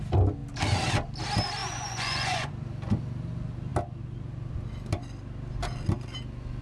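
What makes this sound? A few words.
power tool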